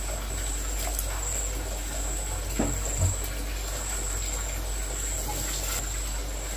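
Chicken-and-rice broth bubbling at a steady boil in an open aluminium pressure cooker, with a couple of small knocks about two and a half seconds in.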